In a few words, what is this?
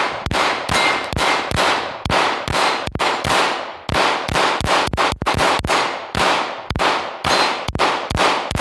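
pistol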